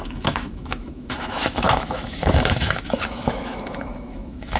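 Paper cover insert rustling against a clear plastic Blu-ray case as it is turned around to its reverse side and slid back in, with a few light plastic clicks from the case, the sharpest near the end.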